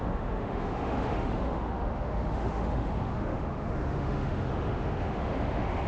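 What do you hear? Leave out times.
Road noise of a car driving through wet, slushy city streets, heard from a camera mounted outside the car: a steady rush of tyres and wind.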